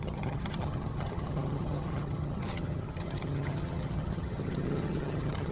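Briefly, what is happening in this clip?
A Jeep pickup truck's engine and exhaust, heard from inside the cab while driving. The pitch climbs and drops several times as the truck speeds up and shifts gears. Scattered knocks and rattles come through.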